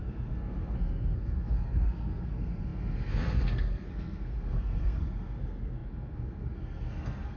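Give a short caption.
Car road noise heard from inside the cabin: a steady low engine and tyre rumble while driving slowly along a city street.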